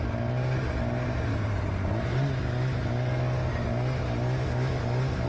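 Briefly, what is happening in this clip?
Snowmobile engine running, heard from on board, its pitch rising and falling as the throttle is worked and eased off.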